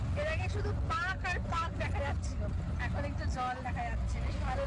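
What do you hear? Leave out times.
Auto-rickshaw engine running with a steady low drone, heard from inside the open cabin while riding.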